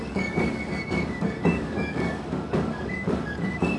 Allauch, France - Fete de la Saint Eloi sortie église
Sortie de la messe pour la Saint Eloi à Allauch
Exit of the Mass for the Saint Eloi in Allauch
26 June 2016, 11:23